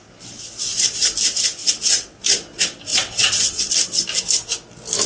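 Salt shaken from a shaker into flour in a glass bowl: a rapid run of soft, crisp rattling shakes, several a second, for about five seconds, then stopping.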